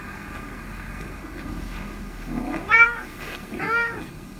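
Domestic cat giving two short meows about a second apart, each rising and falling in pitch, in reply to her name being called.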